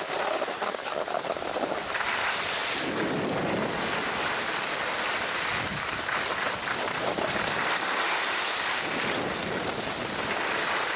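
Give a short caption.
Wind rushing over the microphone mixed with skis hissing and scraping on snow during a downhill run, a steady loud rush.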